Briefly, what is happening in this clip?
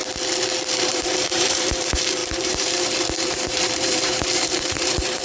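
Stick (SMAW) welding arc, a 1/8-inch electrode on DC reverse polarity, burning steadily in a vertical-up weld.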